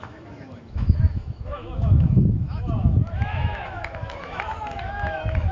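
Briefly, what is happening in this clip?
Players shouting and calling to one another across an outdoor football pitch, distant and without clear words.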